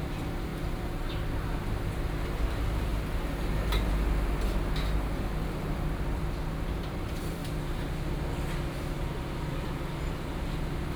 Beixing St., West Dist., Chiayi City - Lamb noodle shop
in the Lamb noodle shop, Traffic sound
Chiayi City, Taiwan